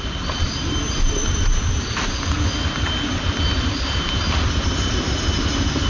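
Tropical forest ambience: a steady high-pitched insect drone over a low rumble from walking and wind on the microphone, with a few sharp snaps of twigs and leaves underfoot.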